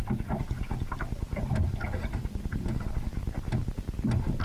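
Steady low rumble of a small fishing boat on open water, with a few scattered light knocks and clicks.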